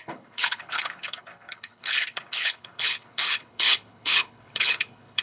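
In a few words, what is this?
ratchet wrench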